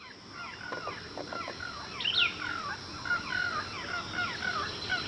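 Birds calling: a fast run of short, falling chirps, several a second, with one louder, higher call about two seconds in, over a steady high-pitched hum. The sound fades in at the start.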